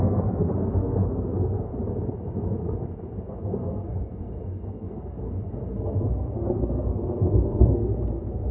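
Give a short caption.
Thunder from a lightning strike.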